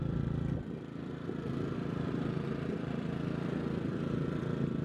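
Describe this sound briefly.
Tekna TR 60 wheeled brushcutter's 6.5 hp Loncin single-cylinder petrol engine running steadily.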